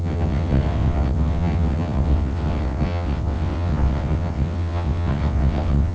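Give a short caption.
East Broad Top No. 15's narrow-gauge steam train running along the track, heard from just behind the tender: a steady low rumble of wheels on rail with some irregular rail clatter.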